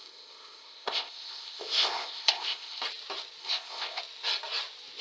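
Steel spoon stirring and scraping a thick frying masala paste around a non-stick frying pan. A run of quick scrapes, about two or three a second, starts about a second in.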